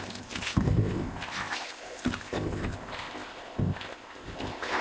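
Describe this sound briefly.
Canoe ramming through thin lake ice: the ice cracks and crunches in irregular bursts as it breaks and scrapes along the hull.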